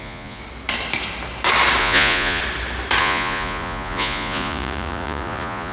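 Badminton rackets striking a shuttlecock in a doubles rally: about five sharp hits spaced half a second to a second apart, the loudest a little over a second in.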